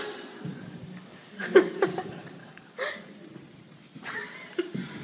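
Scattered short chuckles and laughs from an audience, with quiet gaps between them; the loudest comes a little under two seconds in.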